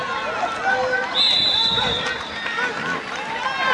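Many voices shouting and calling out over one another from spectators and the sideline, with a referee's whistle blowing one steady blast of about a second, one and a half seconds in, as the ball carrier is tackled and the play is whistled dead.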